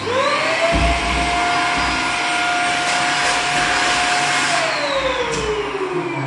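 Vacuum cleaner switched on, its motor whine rising quickly to a steady pitch. About four and a half seconds in it is switched off and winds down with a falling whine.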